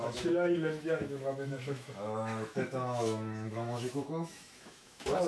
Sens, France - My brother home
We are in my brother home, a charming apartment in a longhouse. On this evening, some friends went, they are discussing about Role-Playing ; my brother lend some games. I think it's a representative sound of this place.
28 July